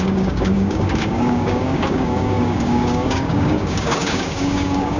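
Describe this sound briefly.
Rally car engine heard from inside the cabin at speed on gravel, revving up and dropping again and again through gear changes and lifts, with frequent sharp clicks and knocks of gravel against the car.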